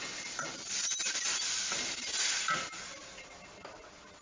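Tamarind water poured into a hot steel kadai of oil-fried masala, sizzling loudly from about a second in and dying away over the next few seconds as the liquid settles.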